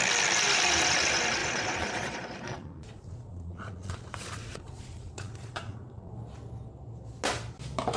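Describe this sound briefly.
Small motor of a homemade onion slicer running its spinning blade disc as onions are sliced, a steady whine over a chattering hiss.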